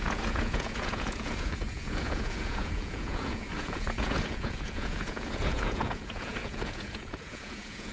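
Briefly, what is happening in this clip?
Mountain bike descending a rocky, gravelly trail at speed: the tyres crunch and crackle over loose stones and the bike clatters over rocks, with wind rushing over the microphone.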